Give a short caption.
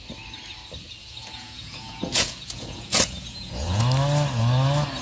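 A small engine revved in short bursts, its pitch rising with each blip, in several groups of three or four. A few single sharp knocks fall between the groups.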